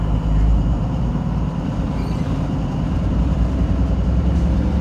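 InterCity 125 (HST) train moving slowly along the platform, its diesel power car's engine giving a steady low hum that grows a little louder about two and a half seconds in.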